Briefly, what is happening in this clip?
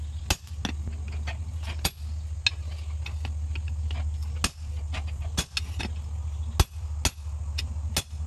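Blacksmith's hand hammer striking a golok (single-edged machete) blade on an anvil while forging it. The sharp blows come irregularly, often in quick runs of several with short pauses between, over a steady low hum.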